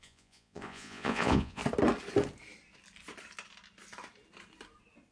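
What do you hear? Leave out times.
A cardboard frozen pot-pie box being picked up and handled.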